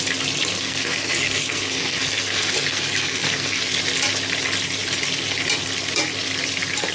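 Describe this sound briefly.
Pork belly cubes frying in hot oil in a stainless steel pot: a steady sizzle with scattered pops and crackles. Tongs knock and scrape against the pot now and then as the pieces are turned.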